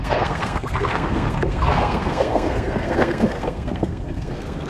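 Shallow water sloshing and splashing around a wader's legs and a plastic kayak hull, with a steady low rumble of wind on the microphone and scattered small knocks from the kayak seat and straps being handled.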